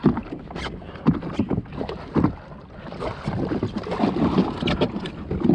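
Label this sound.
personal watercraft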